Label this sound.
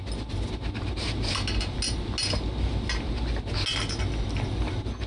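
muffin tin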